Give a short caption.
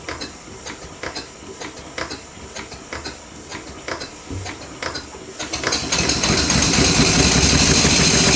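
Stuart Twin Victoria twin-cylinder model mill engine running on compressed air.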